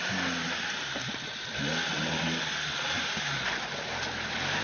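Suzuki Samurai SJ413's 1.3-litre four-cylinder engine revving up and down as the 4x4 crawls through a shallow creek, getting louder about two seconds in, over a steady rush of splashing water.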